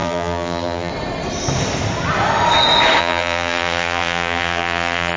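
Indoor volleyball rally in a gym hall: the ball is struck and bounces, and sneakers squeak on the wooden court. About three seconds in, as the point ends, a wash of players' voices and cheering swells and carries on.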